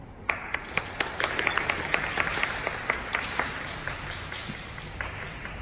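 Audience applauding: separate claps start about half a second in, build quickly, then thin out and fade over the next few seconds.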